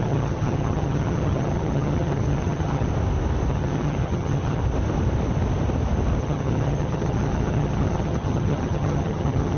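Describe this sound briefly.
Boeing Stearman biplane's radial engine running steadily at about 2,300 rpm in cruise flight, mixed with the rush of the airflow in the open cockpit.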